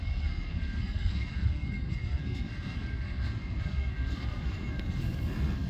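Freight train of tank cars rolling past a grade crossing with a steady low rumble. The crossing bell rings in quick, even strokes and stops shortly before the end.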